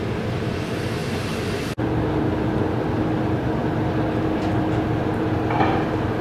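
Steady low rumble of a tugboat's engines working alongside a crane barge. After a brief break about one and a half seconds in, a steady hum joins it.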